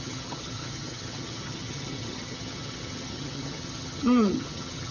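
Steady sizzling of meat frying on an electric contact grill, with a short hum from a person's closed mouth about four seconds in, falling in pitch, while chewing.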